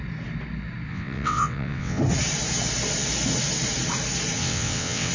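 A knock about two seconds in, then a steady, even hiss.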